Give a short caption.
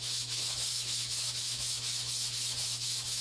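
Hand-sanding a painted drywall wall with a sanding block: a steady run of quick, even back-and-forth scratching strokes.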